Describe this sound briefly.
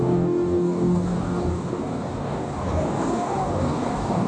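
Slot cars racing on a multi-lane track.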